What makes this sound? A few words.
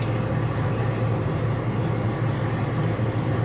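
split-ring pliers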